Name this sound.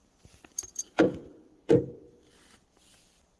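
fuel door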